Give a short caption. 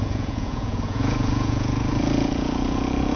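Suzuki DR-Z400S single-cylinder four-stroke engine running under way on a dirt track.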